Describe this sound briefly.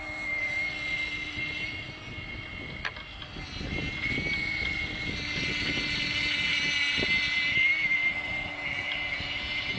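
The OPS 3.5 two-stroke glow engine of a model offshore powerboat, fitted with a silenced pipe, runs at high revs with a steady high whine.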